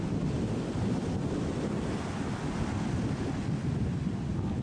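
Ocean surf and wind buffeting the microphone, a steady low rumbling noise with no distinct events.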